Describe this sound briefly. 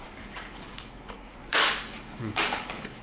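Hands working inside a motorcycle helmet to fit a Bluetooth intercom: scattered small plastic clicks and rustling.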